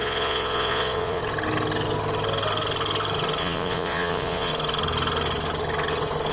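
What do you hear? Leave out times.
Scroll saw running steadily, its blade cutting through a thin wooden puzzle panel.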